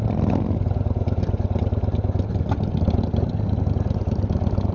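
Motorcycle engine running steadily at low speed with a fast, even pulse and no revving.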